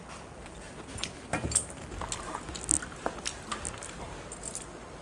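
Eating sounds at a steel plate: a steel spoon clinking against the plate as fish curry is poured over rice, then fingers mixing the rice, with some chewing. Scattered small clicks and taps, the loudest a little under two seconds in and about three seconds in.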